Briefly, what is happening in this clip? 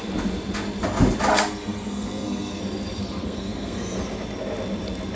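Passenger train rolling slowly out of the station, heard from inside a TVZ-built compartment coach.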